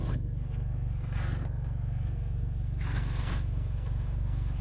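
Rustling and scraping of a heavy winter jacket as a person shifts about and sits down, in a few short bursts over a steady low drone.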